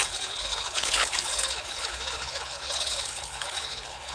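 Radio-controlled scale crawler trucks driving slowly over gravel and rubble, their small electric motors running and tyres grinding on the stones. There is a loud burst of noise right at the start and another about a second in.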